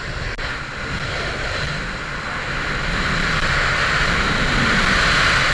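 Freefall wind rushing hard over the camera's microphone, a loud steady roar that dips slightly and then grows louder over the last few seconds as the skydiver gains speed.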